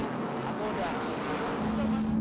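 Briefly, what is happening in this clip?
SK Modified race car engines running at speed on the track.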